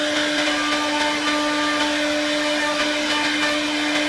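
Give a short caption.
CNC router spindle running at a steady pitch while its bit carves relief patterns into a wooden door panel, the motor's whine over the hiss of the cutter in the wood.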